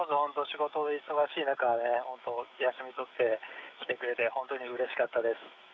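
Speech in Japanese, heard thin and narrow over a radio-like audio link.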